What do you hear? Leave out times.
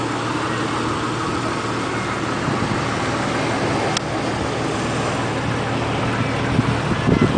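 Jeep Cherokee engine idling steadily, heard close up over the open engine bay.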